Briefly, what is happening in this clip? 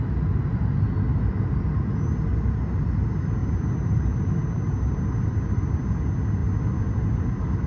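Steady cabin roar inside a Boeing 737-800, from its CFM56 jet engines and the airflow over the fuselage, with a few faint thin whines above it.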